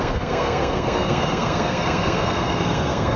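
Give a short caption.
TriMet MAX light rail train pulling into the station and slowing to a stop, with a steady rumble of wheels on rail. A high electric whine from its drive holds steady, and a few tones fall gently in pitch as it brakes.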